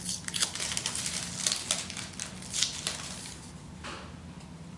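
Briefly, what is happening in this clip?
Sticky tape being peeled off baking paper on a foil cake board: short, irregular ripping and crinkling strokes, with the paper rustling between them.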